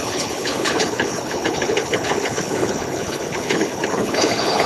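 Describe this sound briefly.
Belt-driven piston air compressor with a 500-litre tank running with a rapid, even knocking.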